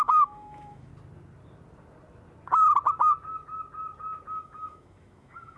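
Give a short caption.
Zebra dove (perkutut) cooing.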